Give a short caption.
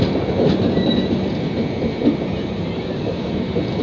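Passenger coaches of a departing Indian Railways express rolling past, a steady rumble of wheels on rails with scattered clicks and clunks from the rail joints.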